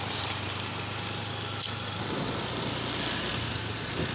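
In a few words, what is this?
vehicle engine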